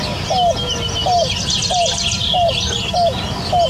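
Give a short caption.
Yellow-billed cuckoo calling.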